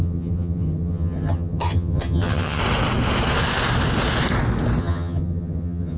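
Clothes iron pressing cotton binding fabric: a few light clicks, then an even hiss lasting about three seconds.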